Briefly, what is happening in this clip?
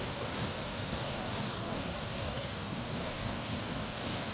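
Waterfall pouring into a pool: a loud, steady rush of falling water.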